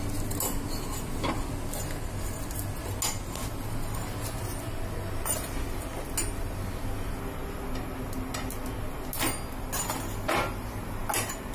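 Scattered light clicks and taps of a spatula and the flatbread knocking against a gas stove's burner grate as a puffed bajra bhakri is turned over the open flame, the loudest tap about ten and a half seconds in, over a low steady hum.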